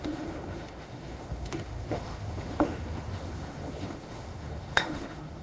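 A metal spoon stirring pork adobo in an aluminium pot, scraping and knocking against the pot's sides with scattered sharp clinks, the loudest about four and a half seconds in and a few more near the end.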